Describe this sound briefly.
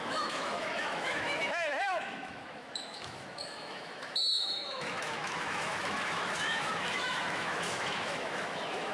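Basketball bouncing on a hardwood gym floor during live play, over steady crowd chatter from the bleachers.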